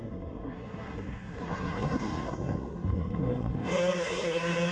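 Wind rushing over the onboard camera's microphone of an FPV quadcopter in fast flight, swelling about halfway through. A little past three and a half seconds in, a steady high whine of the quadcopter's electric motors starts.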